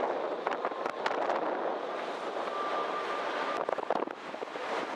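Wind buffeting the microphone and the rushing of water from a sightseeing boat under way on a lake, with a faint steady tone briefly in the middle.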